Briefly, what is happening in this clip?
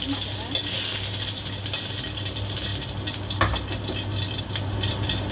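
Hot oil sizzling and crackling in a wok as fried potato chunks are scooped out, over a steady low hum.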